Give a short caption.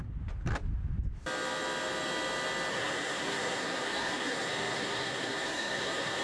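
Helicopter with twin turbine engines and its rotor running.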